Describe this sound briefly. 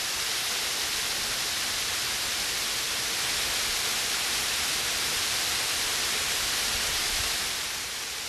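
Small man-made waterfall pouring over rocks into a stream.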